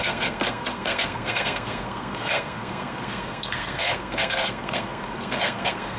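Felt-tip marker writing on paper: many short, irregular strokes of the tip scratching across the sheet as letters are formed.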